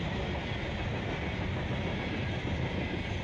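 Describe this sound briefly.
Loaded CSX freight train of coke-filled hopper cars rolling past, a loud, steady noise of steel wheels running over the rails.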